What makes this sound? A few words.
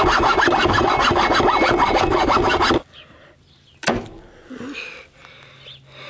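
hand saw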